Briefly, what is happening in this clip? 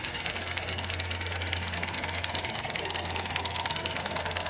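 2-inch-scale live-steam Shay locomotive hauling a log train past, its exhaust beating in a rapid, even rhythm as the train rolls along the track.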